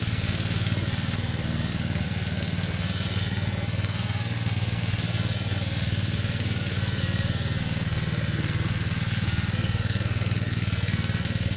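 Walk-behind concrete power trowel fitted with a float pan, its small engine running steadily as it floats a freshly poured slab on the first pass.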